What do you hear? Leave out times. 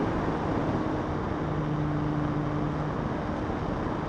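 Brushless electric motor and propeller of a foam RC Cessna 182 running in flight, heard from an onboard camera as a steady hum under a heavy rush of wind over the microphone. The hum shifts in pitch a little as the throttle changes.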